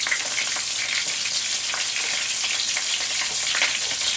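Food sizzling in pans on the stove: a steady frying hiss with small crackles, while a wooden spoon stirs a pan of tomato sauce.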